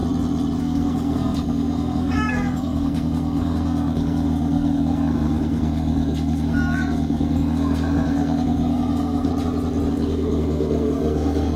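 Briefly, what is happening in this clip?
Four-cylinder motorcycle engine swapped into a Hyosung Comet 250 running steadily at one speed, the unfamiliar four-cylinder note in a Comet frame.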